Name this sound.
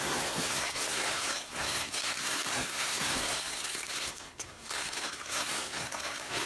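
plastic bag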